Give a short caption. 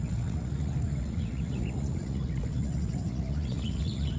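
Outdoor ambience at a muddy pool: a steady low rumble and a steady high-pitched hum.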